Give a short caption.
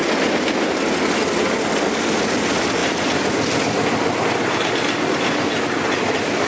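Freight train passing close by behind an Alco diesel locomotive.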